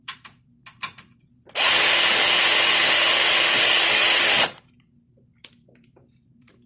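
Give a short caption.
Power ratchet spinning out the bolts of a car's under-engine splash shield in three runs.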